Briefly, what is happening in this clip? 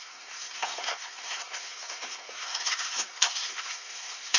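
Gift-wrapping paper being crinkled and torn open by hand: an irregular crackling with sharp rips.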